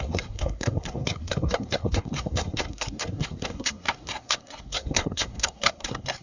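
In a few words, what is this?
clock ticking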